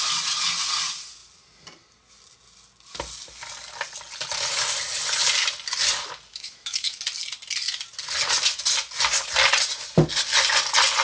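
Ice crackling and hissing in salt-water brine poured over it, for about two seconds. After a short pause, ice cubes clink and clatter as they are packed into the plastic bowl of a hand-cranked toy ice cream maker, with many quick clinks through the rest.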